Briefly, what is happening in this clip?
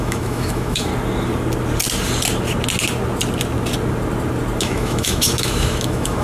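Close-up eating of king crab legs in seafood-boil sauce: chewing.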